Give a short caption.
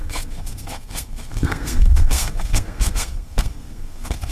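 A stiff paintbrush scrubbing damp watercolor paper in quick short strokes to lift the paint, with a crumpled paper towel dabbing the paper.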